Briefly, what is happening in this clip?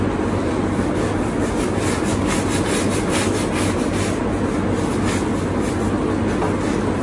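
A flat paintbrush scrubbing paint onto a canvas in repeated short strokes, over a steady low room hum.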